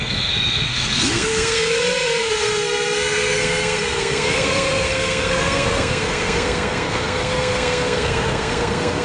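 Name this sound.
drone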